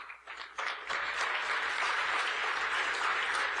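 Audience applauding: dense clapping that starts just after the word "thanks", fills in about a second in and holds steady.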